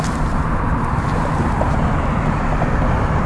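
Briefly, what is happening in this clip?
Steady low drone of road traffic crossing a highway bridge, a constant low hum over an even rumble.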